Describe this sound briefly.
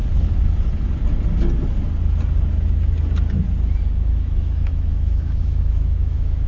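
Steady low rumble of a Renault car's engine and road noise heard from inside the cabin as it moves slowly in traffic.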